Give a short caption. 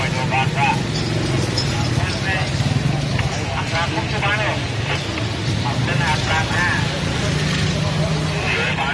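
Several people talking over a steady low drone of street traffic.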